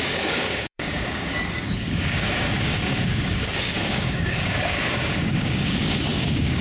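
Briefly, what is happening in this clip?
Small waves washing onto a sandy beach, with wind on the microphone.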